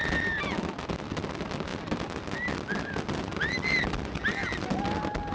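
Fireworks crackling in a dense, rapid stream of pops. Several short high tones that rise and fall in pitch sound over the crackle, then a longer, lower held tone from about four and a half seconds in.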